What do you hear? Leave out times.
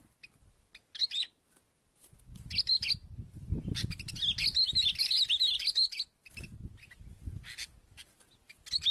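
Sooty-headed bulbuls chirping in bursts of quick, bright calls with short pauses between.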